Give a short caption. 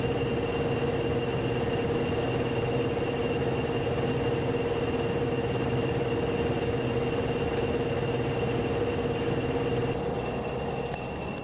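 English Electric Class 40 diesel locomotive idling close by: the steady run of its 16-cylinder engine with the constant high turbocharger whistle the class is known for.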